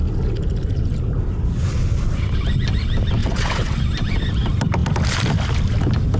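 Wind buffeting the microphone over water lapping against a kayak hull, with a run of quick clicks from a baitcasting reel being worked and two short splashes in the second half.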